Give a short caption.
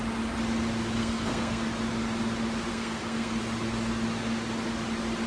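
NYC subway train standing in the station with a steady low hum.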